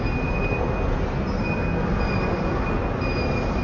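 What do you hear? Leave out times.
Shopping-mall ambience.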